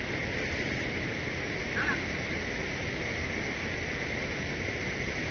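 Steady rush of flowing water from the river's waterfall and rapids.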